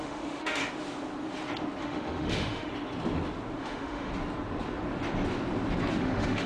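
Tram running, heard from inside the car: a steady rumble of wheels on rail with a few sharp knocks and rattles, growing louder about two seconds in.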